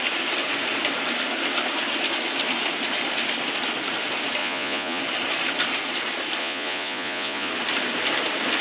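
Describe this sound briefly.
Model railway diesel locomotive hauling a train of goods wagons over the layout: a steady hiss of wheels and motor running on the track that slowly fades as the train moves away, with faint scattered clicks from the wheels crossing rail joints and pointwork.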